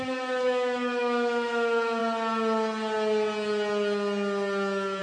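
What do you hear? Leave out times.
American Signal T-128 rotating electromechanical tornado siren sounding its steady alert signal in a weekly test.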